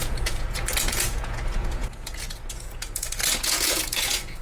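Plastic shrink wrap crinkling and crackling in irregular bursts as it is peeled by hand off a titanium kettle, busiest near the end.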